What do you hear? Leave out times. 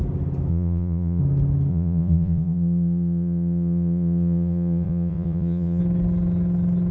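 Car engine heard from inside the cabin while driving.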